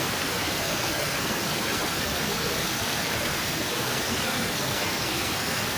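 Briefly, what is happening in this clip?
Steady, unbroken rush of a waterfall, an even hiss with no rise or fall.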